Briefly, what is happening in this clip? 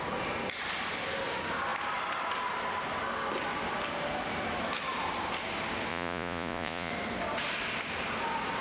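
Ice rink sound during hockey play: a steady wash of skates scraping and carving the ice, with faint players' calls mixed in, in a large hard-walled arena.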